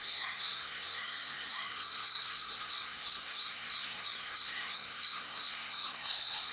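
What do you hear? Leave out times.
Forest ambience: an insect trilling steadily in a fast, even pulse, with scattered short chirps over a soft hiss.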